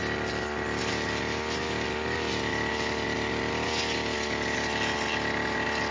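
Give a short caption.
Firman FGB389 backpack brush cutter running at cutting speed, its pitch wavering slightly, with a steady high whine.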